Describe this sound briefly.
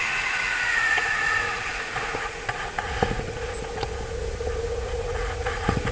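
Wind rushing and buffeting over an action camera's microphone in paraglider flight, a steady rush with a low rumble that swells and eases. A few short knocks from the camera mount cut through.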